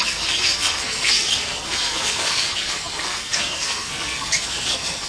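Heron and egret nesting colony calling: many overlapping short calls from the young birds and adults. A few sharp clicks stand out, about a second in and again near the end.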